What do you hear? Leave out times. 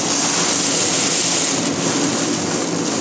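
Clear plastic bag rustling and crinkling as cooked seafood is packed into it by hand, in surges, over a steady low hum.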